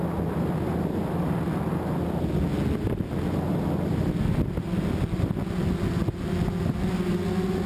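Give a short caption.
X8 coaxial multirotor's eight electric motors and propellers running loudly, heard from a camera mounted on the aircraft.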